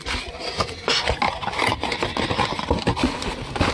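A trading-card hobby box and its contents being handled: irregular rustling and crinkling of cardboard and paper, with scattered sharp taps and clicks, the loudest right at the start and about three seconds in.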